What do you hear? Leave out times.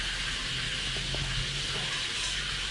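Gloved hand dredging pieces of mahi mahi in dry flour in a stainless steel tray: irregular scraping and rustling, with sharp light knocks against the metal.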